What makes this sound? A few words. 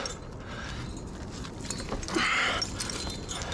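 breathing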